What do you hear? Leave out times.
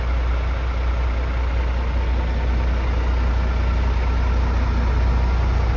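MAN TGX 26.470 tractor unit's 12.4-litre straight-six diesel idling steadily.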